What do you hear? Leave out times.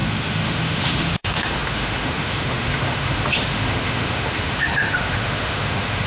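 Chickens clucking.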